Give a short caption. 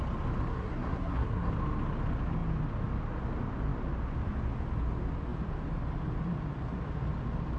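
City street traffic: a steady rumble of car engines and tyres that slowly gets quieter.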